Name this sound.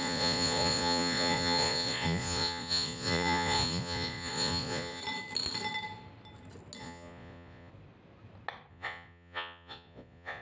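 beads, pop-it toy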